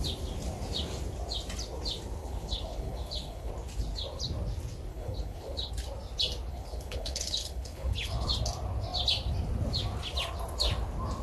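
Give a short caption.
Small songbirds chirping.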